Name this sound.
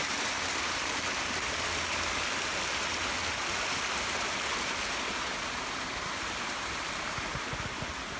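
waterfall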